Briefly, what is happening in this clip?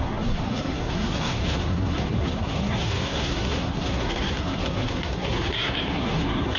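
Crinkling and rustling of a thin disposable plastic palpation sleeve as it is pulled up onto an arm, over a steady hiss.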